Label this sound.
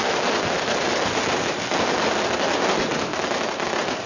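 firecracker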